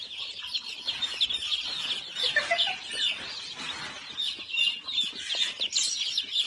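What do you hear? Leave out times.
Chickens clucking and chirping.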